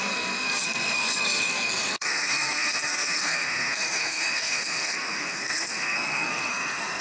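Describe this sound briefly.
Dremel rotary tool grinding the rough edges of a plywood saw handle to round them off.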